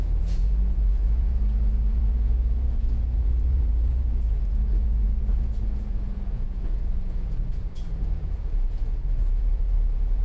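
Double-decker bus diesel engine pulling away from a stop, heard from on board: a deep, loud rumble with an engine note that climbs, dips about four seconds in, climbs again and eases off around eight seconds in. A short hiss at the very start.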